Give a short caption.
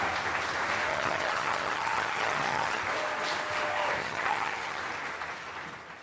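Live concert audience applauding, with scattered cheers rising above the clapping.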